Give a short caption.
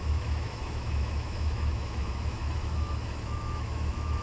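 Hand-held hot-air plastic welding gun blowing steadily as it heats a PVC waterstop joint: a constant rushing hiss over a low rumble.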